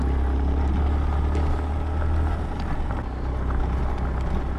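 Suzuki VanVan 125's single-cylinder engine running steadily at low revs while the motorcycle rides slowly along a gravel track, heard from on the bike. A few faint ticks come through.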